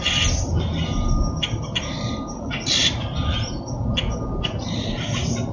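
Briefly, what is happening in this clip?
Common grackles calling faintly.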